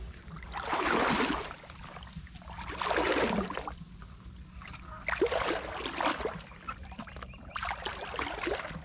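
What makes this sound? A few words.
wading water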